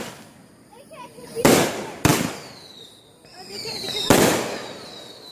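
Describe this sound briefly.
Aerial fireworks bursting overhead: a string of loud bangs at irregular intervals, some in quick pairs, each trailing off in echo.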